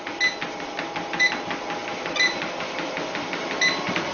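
Treadmill running at walking pace: a steady motor whine with a short ringing click about once a second as the belt goes round, and fainter ticks between. A higher steady whine joins near the end.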